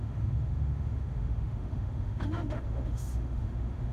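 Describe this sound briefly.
Road and engine noise heard inside a moving car's cabin in freeway traffic: a steady low rumble.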